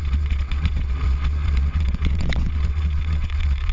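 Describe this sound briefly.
Wind buffeting a bike-mounted camera's microphone on a fast road-bike descent: a loud, steady low rumble, with a fainter hiss of tyres on wet asphalt.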